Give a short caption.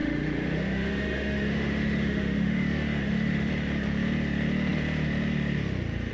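Honda CRF 300 Rally's single-cylinder four-stroke engine running at low, steady revs as the motorcycle is ridden over rough ground.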